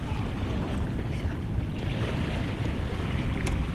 Dun Laoghaire, Co. Dublin, Ireland - Dun Laoghaire
Recorded on the pier in Dun Laoghaire. Fisherman, kids and a beautiful late afternoon